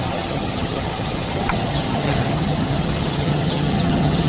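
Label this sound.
jet airliner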